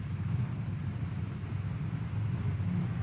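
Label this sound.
background rumble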